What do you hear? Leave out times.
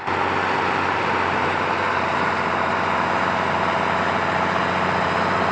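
Lamborghini Racing 190 tractor's diesel engine working steadily under load as it pulls a plough through the soil.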